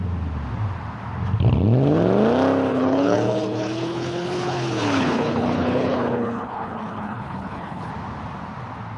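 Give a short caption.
BMW E39 540i's 4.4-litre V8 through a straight-piped exhaust, idling steadily.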